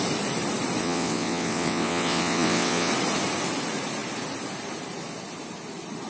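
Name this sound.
sea waves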